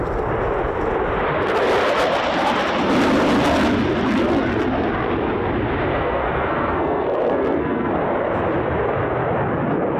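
Eurofighter Typhoon's twin EJ200 turbofan engines heard from the ground as the jet flies its display: loud rushing jet noise that swells about two to four seconds in, then holds steady.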